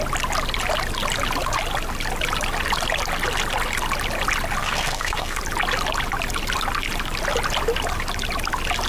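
Stream water running: a steady trickling babble with many small splashes.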